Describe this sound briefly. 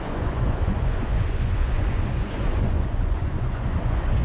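Strong wind blowing across the microphone: a steady rushing noise with a heavy low rumble.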